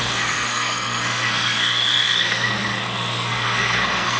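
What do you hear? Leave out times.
Small electric lathes cutting tagua (vegetable ivory) seeds into button discs: a steady motor hum under a continuous cutting noise.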